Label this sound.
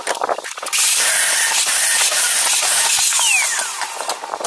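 angle grinder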